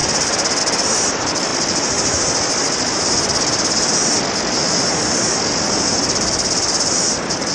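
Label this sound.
insects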